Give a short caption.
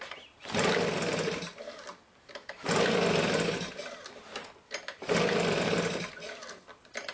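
Husqvarna 150BT leaf blower's 50 cc two-stroke engine being pull-started.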